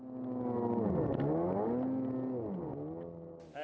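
An engine revving, its pitch dipping and climbing back up twice, then cutting off suddenly just before a man starts talking.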